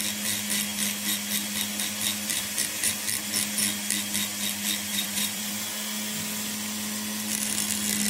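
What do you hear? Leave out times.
Handheld rotary tool with a pink abrasive grinding stone, running faintly with a steady whine while grinding soft stone.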